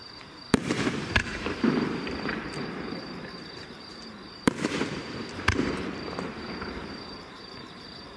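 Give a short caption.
Aerial firework shells bursting.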